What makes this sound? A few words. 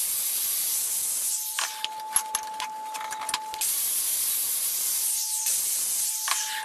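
angle grinder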